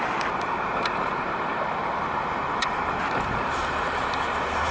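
Steady street traffic noise as a car drives past, with a low hum underneath and a few short sharp clicks, the loudest about three seconds in.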